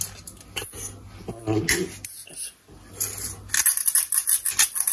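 Salt being dispensed over a whole chicken: a run of quick, dry clicks and rattles, thickest about four seconds in.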